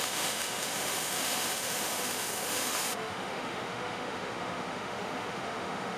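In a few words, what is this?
welder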